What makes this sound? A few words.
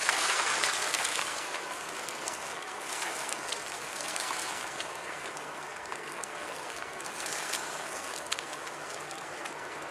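water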